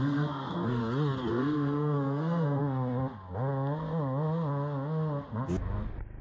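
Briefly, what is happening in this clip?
Hard enduro dirt bike engine revving up and down in quick waves as the rider works the throttle climbing a steep, loose dirt slope.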